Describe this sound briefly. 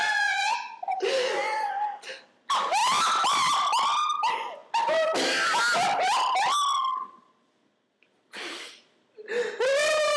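Two people laughing hysterically: long, high-pitched peals of laughter broken by a couple of brief pauses.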